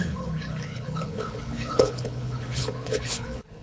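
Sharp clicks and taps of small loudspeakers being handled and seated in a plastic radio-cassette casing, the loudest about halfway through. Under them runs a low, drawn-out, voice-like sound that cuts off abruptly near the end.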